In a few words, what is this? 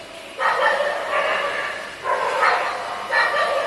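dog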